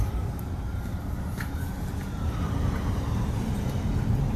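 A faint emergency vehicle siren wailing, its pitch slowly rising and falling, over a steady low rumble.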